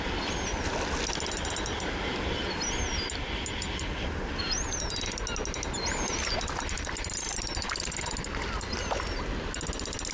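Shimano Exsence 3000 spinning reel's drag clicking in quick bursts as a hooked fish pulls line while it is being played in, over a steady rush of wind and sea.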